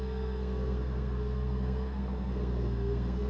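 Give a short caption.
Bobcat T300 compact track loader's diesel engine running under load while pushing fill.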